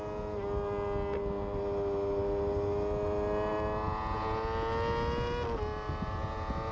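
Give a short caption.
Sportbike engine heard onboard at speed, with wind rush over the microphone.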